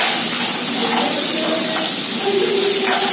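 Sliced onion, dried red chillies and cashews sizzling steadily in hot oil in a nonstick pan, being fried until golden brown, while a steel spoon stirs them and scrapes the pan a few times, briefly near the start and in the last second.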